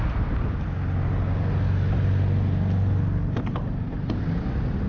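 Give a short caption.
Road traffic.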